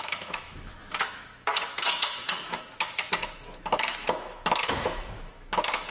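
Hand wrench tightening bolts on a car's exhaust flange: a run of irregular metal clicks and clinks.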